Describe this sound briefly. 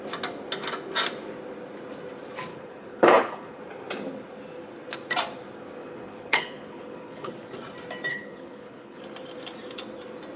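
Scattered metal clicks, clanks and knocks as the front disc brake caliper of a 1995 Ford F-250 is worked loose and pulled off the rotor.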